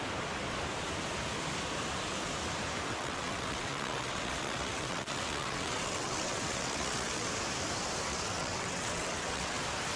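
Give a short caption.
Water rushing over a low dam spillway close by: a loud, steady wash of falling water.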